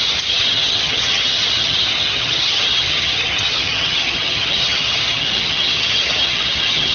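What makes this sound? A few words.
insects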